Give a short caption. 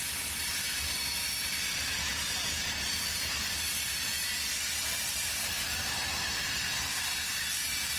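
Loaded covered hopper cars of a CSX freight train rolling past: a steady rumble and hiss of steel wheels on the rail.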